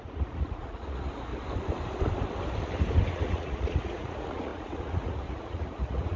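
Sea surf washing against the rocks of a breakwater, with wind buffeting the microphone. The wash swells about one and a half to two and a half seconds in, then eases.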